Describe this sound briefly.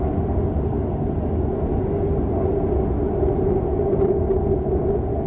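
Shinbundang Line subway train running at speed through a tunnel: a steady rumble with a constant drone held at two pitches.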